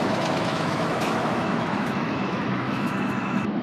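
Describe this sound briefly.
Steady outdoor traffic noise with no nearby engine standing out.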